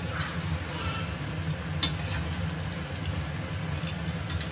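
Crayfish being stir-fried in a wok: a metal spatula scraping and clinking against the pan, once near the start, again about two seconds in and several times near the end, over a steady low rumble from the gas burner and kitchen.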